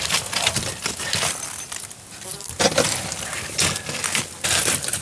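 Footsteps on loose rock and gravel with rustling of dry grass and clothing: an irregular scatter of sharp clicks and knocks, the loudest one a little before the end.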